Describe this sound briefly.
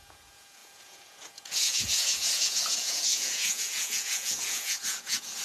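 Hands rubbing the back of a sheet of paper laid on a gel printing plate to transfer the paint, a papery swishing of quick back-and-forth strokes. It comes in three spells.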